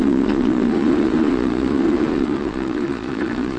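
Steady hum of a bicycle in motion, tyres rolling and air rushing past a handlebar-mounted camera's microphone, easing off and growing quieter near the end as the bike slows.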